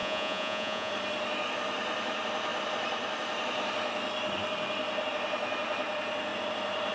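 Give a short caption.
Metal lathe running with a boring bar taking a light spring cut, a final pass at the same setting, inside a metal bore.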